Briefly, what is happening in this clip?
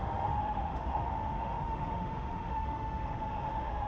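Kawasaki C151 metro train running through a tunnel, heard inside the car: a steady low rumble of wheels on rail under a whine from the GTO chopper traction equipment.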